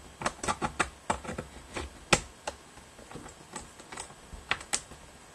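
Laptop keyboard being typed on: irregular clusters of key clicks, a few a second, with a couple of sharper taps midway and near the end.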